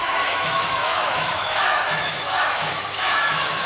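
Basketball being dribbled on a hardwood court, faint against a steady murmur of crowd voices in a gymnasium.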